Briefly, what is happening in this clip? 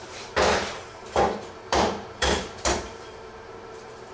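Kitchen clatter.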